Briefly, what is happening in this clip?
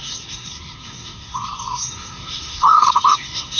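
Zebra dove cooing.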